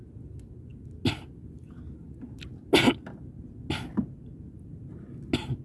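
A man coughing in four short bouts a second or two apart, some as quick double coughs.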